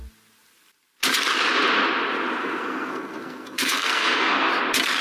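Three shots from a 12-gauge smoothbore shotgun firing slugs: the first about a second in, the next two close together near the end. Each is followed by a long echo that fades slowly.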